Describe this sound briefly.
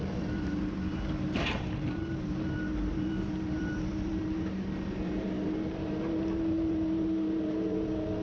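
An engine running steadily at a constant speed, with a few sharp knocks or rattles.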